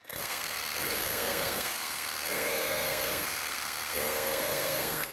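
Metabo KHA 18 LTX BL 24 cordless rotary hammer in chisel mode (rotation stop, percussion only), hammering a flat SDS-plus chisel into a hard curbstone. It runs for about five seconds without a break, with a ringing tone that comes and goes three times.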